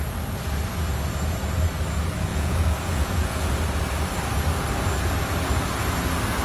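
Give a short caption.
Steady low rumble and hiss of a parked airliner's cabin.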